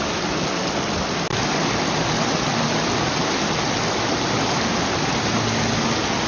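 Creek water rushing steadily over a low rock ledge, an even hiss that breaks off for an instant about one and a half seconds in and comes back slightly louder.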